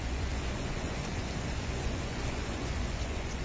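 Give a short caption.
Heavy rain from a downburst storm pouring steadily onto the street and grass, with a few sharp ticks scattered through it.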